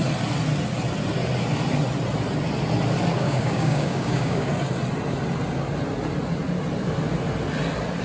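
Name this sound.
race car engines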